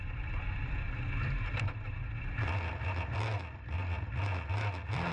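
Legends race car's Yamaha motorcycle engine running while the car is held on the start line. From a little under halfway in it is revved in a quick series of throttle blips, about two a second, and its pitch wavers upward just before the end.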